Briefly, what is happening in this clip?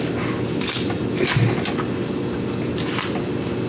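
Clear tape being pulled from a desktop dispenser and pressed onto folded paper: scattered sharp clicks and crinkles.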